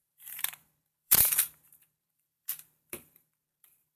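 KJW 1911 gas-blowback airsoft pistol being reassembled, its slide fitted back onto the frame: a short sliding scrape, then one loud sharp clack, followed by two lighter clicks.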